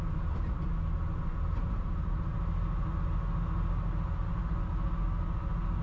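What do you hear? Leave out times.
Mercedes diesel engine of a 2007 Thomas HDX school bus running steadily while the bus is driven, a continuous low rumble with only slight changes in load.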